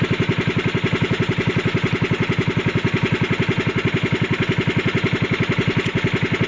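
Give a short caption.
Small engine of a motorized bamboo-outrigger boat running steadily underway, a fast even putter.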